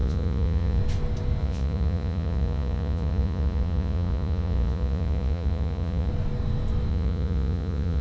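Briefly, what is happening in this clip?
Wind buffeting the microphone on an open ship's deck over the steady hum of the ship's machinery.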